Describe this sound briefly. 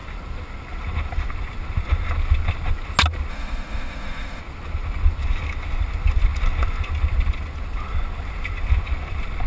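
Mountain bike descending a rocky dirt trail at speed: a steady low wind rumble on the microphone, broken by sharp knocks and clatter as the bike hits rocks and bumps.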